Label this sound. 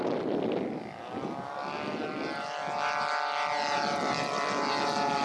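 model aircraft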